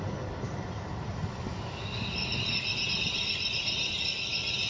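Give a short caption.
Trenitalia Rock double-deck electric multiple unit moving slowly past, its wheels squealing on the rails: a loud, high-pitched squeal of several tones at once.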